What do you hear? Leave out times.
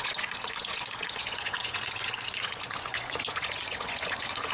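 Water running and trickling into a small custom-built toilet bowl during a flush that has clogged on two sheets of toilet paper.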